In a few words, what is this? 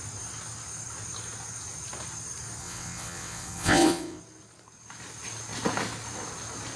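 air rifle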